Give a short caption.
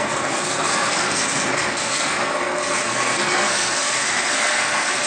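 Sheet-metal slitter cutting galvanized steel coil into narrow strips.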